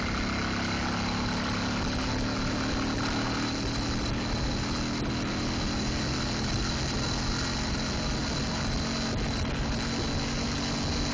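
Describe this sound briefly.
Car travelling at high speed: steady engine hum under road and wind noise.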